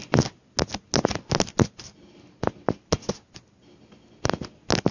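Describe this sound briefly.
Close handling noise.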